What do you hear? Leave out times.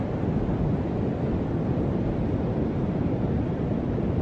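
Steady wind buffeting the microphone over the wash of breaking ocean surf: a continuous, even hiss, heaviest in the low end, with no letup.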